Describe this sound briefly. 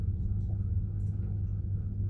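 Metal spoon clinking and scraping against a bowl of cereal and milk while eating.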